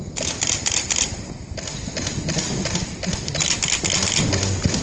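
Camera shutters clicking in rapid bursts: a run of several clicks shortly after the start and another about two-thirds of the way through. A soft low thump comes near the end.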